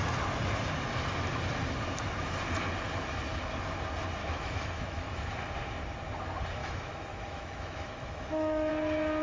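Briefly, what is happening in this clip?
Freight train wagons rolling past close by with wheel clatter, the noise fading as the train draws away.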